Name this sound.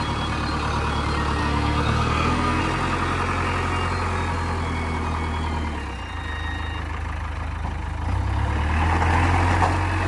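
backhoe loader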